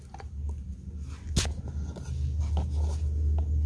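Handling noise and small clicks as the mode-selector button on a Milwaukee M18 Fuel impact driver is pressed, with one sharper click about one and a half seconds in. A steady low rumble runs underneath and grows louder partway through. The driver itself is not running.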